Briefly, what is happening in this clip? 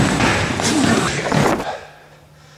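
Fight scene with swords and sticks.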